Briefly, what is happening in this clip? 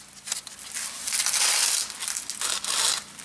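Front brake caliper being shifted by hand over the pads on its freshly greased slide pins: light metallic clicks.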